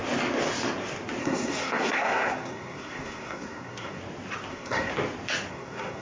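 Padded nylon camera sling bag being handled: fabric rustling and scraping as a DSLR with a long zoom lens is drawn out of its side pocket, loudest about two seconds in, then two sharp clicks about five seconds in.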